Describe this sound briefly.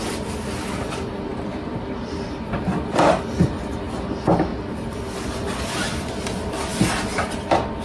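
Plastic light fixture being pushed and worked into its opening in a motorcycle rear fender: irregular clicks, knocks and rubbing.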